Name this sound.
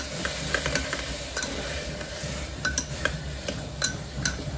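frying vegetables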